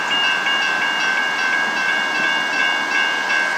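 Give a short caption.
Railroad grade crossing warning bell ringing steadily and rapidly with the gates down, signalling an approaching train.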